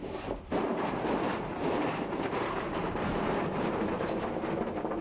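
Peanut pods in their shells rattling steadily as a metal tray of them is tipped out onto a wire-mesh drying screen. The rattle starts suddenly about half a second in and fades just before the end.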